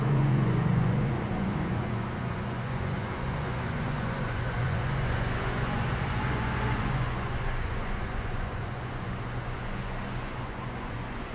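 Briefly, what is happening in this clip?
Street traffic.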